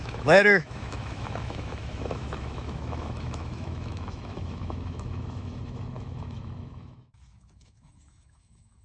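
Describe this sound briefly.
A vehicle engine running steadily.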